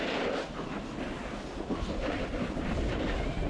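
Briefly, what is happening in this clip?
Snowboard edges scraping over packed snow through a run of turns, the scrape swelling and fading with each turn, with wind buffeting the microphone.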